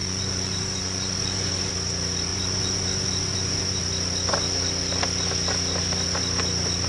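Steady chorus of calling insects, a continuous high-pitched trill, over a low steady hum; a few faint taps come in about four seconds in.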